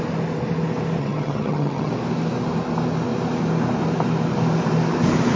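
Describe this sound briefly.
A steady low machinery hum with outdoor background noise.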